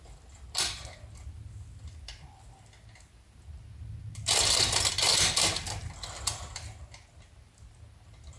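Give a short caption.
A 2-ton chain fall being worked by hand.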